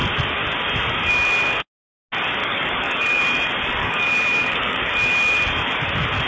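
Loud, distorted wall of noise with a high beeping tone coming and going, like an alarm, after the explosion. The sound cuts out for about half a second near one and a half seconds in, resumes, then stops shortly before the end.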